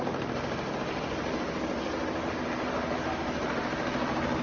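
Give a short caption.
Light helicopter flying low overhead, its rotor and engine running steadily.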